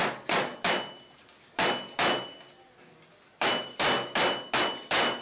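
A metal baking tray used as a mould for melted plastic being struck again and again, sharp clanging knocks each with a short metallic ring. About eleven knocks come in three runs: three, then two, then six in quick succession.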